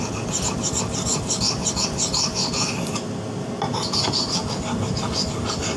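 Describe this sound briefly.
Steel knife blade scraping back and forth on a wet whetstone in steady, repeated strokes.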